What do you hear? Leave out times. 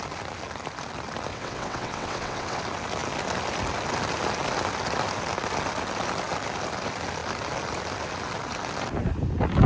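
Steady rain falling on a pop-up tent's fabric, heard from inside the tent, growing a little heavier.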